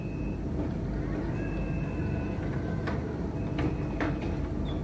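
Tram running with a steady low rumble, a few short high steady tones in the first half and several sharp clicks or knocks in the second half.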